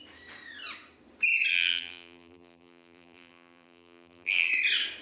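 Indian ringneck parakeets calling: a few shorter chirps and gliding squawks, then two loud, harsh screeches about three seconds apart.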